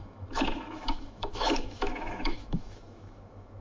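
Rotary telephone dial being turned and spinning back for several digits in a row, a short rasping whirr for each, stopping about three seconds in.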